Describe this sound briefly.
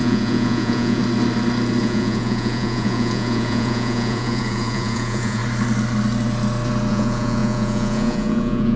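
Kitchen garbage disposal motor running with a steady hum while it churns a foaming cleaner packet and a trickle of hot water.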